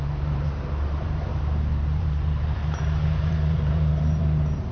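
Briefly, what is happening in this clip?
A motor vehicle's engine running steadily with a low hum.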